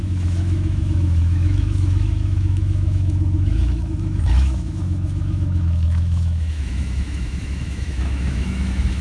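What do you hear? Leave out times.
Jeep engines running over a deep low rumble as the vehicles crawl over trail rocks, the engine pitch rising and falling again and again with the throttle.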